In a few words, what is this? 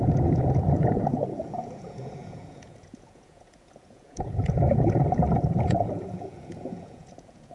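scuba bubbles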